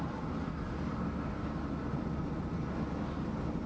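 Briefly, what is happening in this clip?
Steady in-cab road and engine noise of a Mercedes Sprinter van cruising at dual-carriageway speed.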